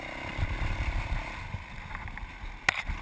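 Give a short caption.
Yamaha WR450F dirt bike's single-cylinder four-stroke engine revving up and dropping back again and again as it is ridden hard off-road, with a few sharp knocks from the bike over rough ground.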